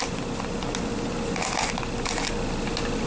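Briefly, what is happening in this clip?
Plastic face-turning octahedron puzzle being turned by hand in quick runs of layer turns, its pieces clicking and clacking irregularly.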